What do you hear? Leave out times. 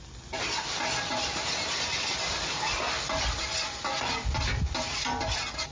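Shallots and zucchini sizzling in oil on a hot steel flat-top griddle, with scattered sharp clicks of a metal spatula on the steel.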